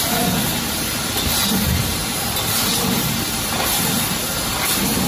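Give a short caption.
CNC laser cutting machine at work.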